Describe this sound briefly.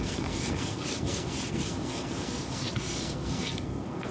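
A long rope shaken into waves across a tiled floor, swishing and rubbing along the tiles with many small slaps.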